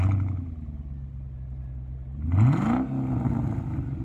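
Mercedes-Benz SL500's 5.0-litre V8 through a Brabus-style aftermarket exhaust, firing up with a flare of revs and settling into a steady idle. About two and a half seconds in it gets one quick blip of the throttle that rises and drops back to idle.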